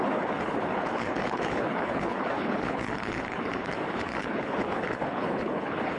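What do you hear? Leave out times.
Wind rushing over the microphone of a road bike descending fast, at up to about 30 mph, with scattered sharp clicks and crackles.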